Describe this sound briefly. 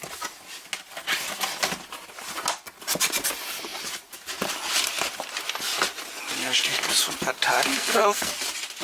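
Small cardboard parcel being cut open with a box cutter and pulled open by hand: irregular scraping, tearing and crinkling of cardboard and packing tape, with sharp clicks as the box is handled.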